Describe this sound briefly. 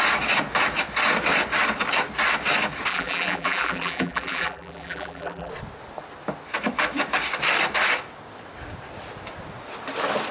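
Hand plane shaving the sawn edge of a plywood boat bulkhead in quick rasping strokes, trimming it clean to the marked line.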